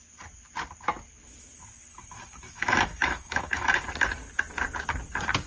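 Light clicks and rattles of metal being handled as a chainsaw bar is moved about over a pile of saw parts: a few scattered clicks about half a second in, then a busier run of clicking from about two and a half seconds in until near the end.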